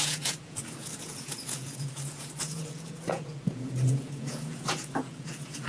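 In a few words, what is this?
plastic wrap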